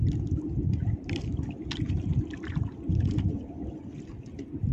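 Sea water lapping and sloshing against the hull of a small outrigger boat, an uneven wash with scattered short ticks and splashes.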